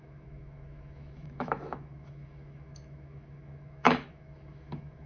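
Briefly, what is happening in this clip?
Wooden chopsticks and a glazed ceramic chopstick rest clicking and knocking against a workbench top as the chopsticks are set down and the rest tips onto its side: about seven sharp taps, three of them louder, over a steady low hum.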